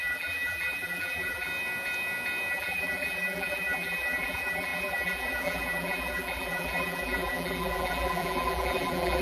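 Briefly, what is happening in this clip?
Level-crossing warning bell ringing steadily as an exo commuter train led by an EMD F59PHI diesel locomotive approaches.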